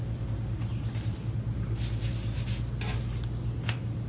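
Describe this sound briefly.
Steady outdoor insect trill, one high unbroken tone, over a low steady hum.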